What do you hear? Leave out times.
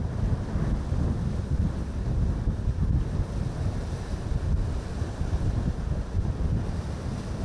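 Strong wind buffeting the microphone over the wash of choppy surf.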